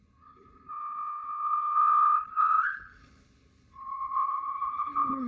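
German shepherd dog whining: two long, high-pitched whines, the first held steady and then rising sharply at its end.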